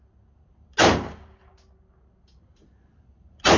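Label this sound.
pistol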